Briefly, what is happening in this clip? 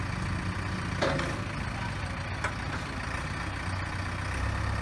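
JCB 3DX backhoe loader's 4.8-litre naturally aspirated four-cylinder JCB ecoMAX diesel running steadily while the backhoe arm is worked hydraulically.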